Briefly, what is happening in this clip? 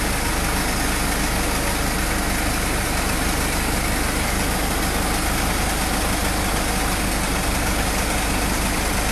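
A van engine idling steadily close by, a constant low rumble with no change in speed.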